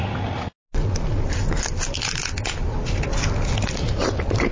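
Whole cooked prawns being pulled apart and peeled by hand, the shells cracking and crackling in a dense run of sharp clicks. The sound starts after a brief dropout about half a second in.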